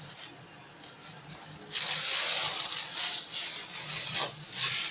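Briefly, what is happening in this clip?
A cloth and a plastic bag rustling and crinkling as they are pulled off a glass bowl.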